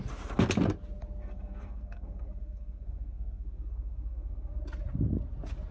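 Cadillac Escalade third-row seat being handled for removal: a loud clunk a little over half a second in and a softer thump about five seconds in, over a steady low rumble.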